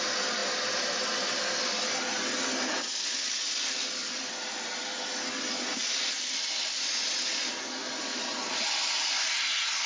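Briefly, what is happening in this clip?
Vacuum cleaner running, its hose nozzle sucking up loose substrate crumbs and droppings from the floor of a terrarium. The hissing rush of air shifts in pitch and level several times as the nozzle is moved about.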